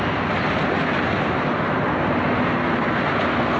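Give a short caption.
Adelaide suburban diesel railcar approaching through the rail yard: a steady engine drone that keeps an even level.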